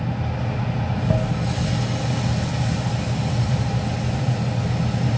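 Crepe batter sizzling as it is ladled onto a hot non-stick aluminium crepe pan, the hiss starting about a second in and holding steady. A steady low hum runs underneath.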